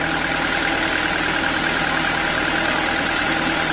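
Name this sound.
band sawmill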